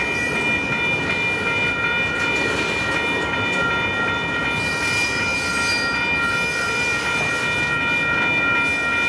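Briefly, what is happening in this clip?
Loaded freight cars of a long mixed train rolling slowly past on a curve: steady wheel-and-rail rumble and clatter.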